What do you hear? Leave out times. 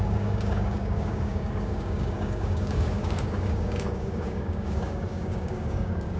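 Scania OmniCity bus heard from inside the passenger saloon while it drives along: a steady low engine and road drone with a few light rattles from the body and fittings.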